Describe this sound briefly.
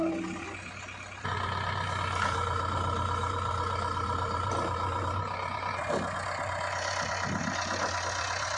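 JCB 3DX backhoe loader's four-cylinder diesel engine running with a steady low hum.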